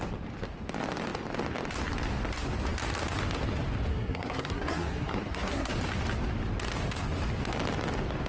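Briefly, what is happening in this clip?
Aerial fireworks display going off in rapid, overlapping volleys: a continuous run of deep booms and sharp crackling bursts.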